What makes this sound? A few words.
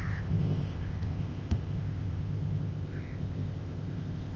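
crow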